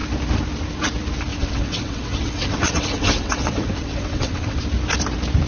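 A small furry pet chewing on carrot and leafy greens. There are a few crisp crunches, about half a second in, around two and a half seconds in and again about four and a half seconds in, with quieter nibbling clicks between them.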